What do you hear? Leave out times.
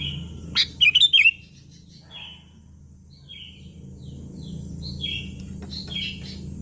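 Sooty-headed bulbul (kutilang) giving short chirping calls throughout.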